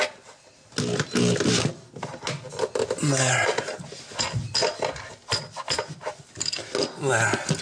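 Indistinct speech in several short stretches, with scattered sharp clicks and light metallic knocks between them.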